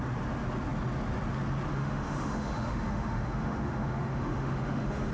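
Pagani Huayra's twin-turbo V12 running at a steady, unchanging pitch while cruising, heard from inside the cabin together with road noise.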